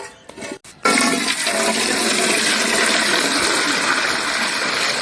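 Water pouring in a steady stream into a metal cooking pot and splashing onto the water already in it, starting suddenly about half a second in.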